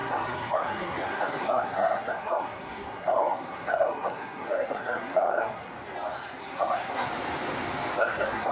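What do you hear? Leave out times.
Seoul Subway Line 2 electric train running at speed, its steady running noise heard from inside the car. Voices talking in the carriage run all through it.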